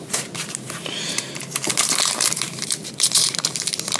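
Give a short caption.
Foil wrapper of a 2011 Topps Chrome baseball card pack crinkling and tearing as it is handled and opened by hand.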